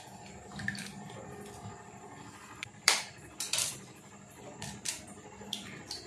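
Eggs being cracked against a ceramic bowl: sharp taps and clicks of shell on the bowl, one just after the start and a cluster from about two and a half seconds in as the second egg is cracked and pulled open.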